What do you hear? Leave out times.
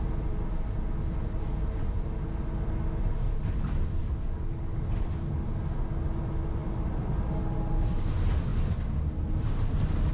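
Inside a moving city transit bus: steady engine and road rumble.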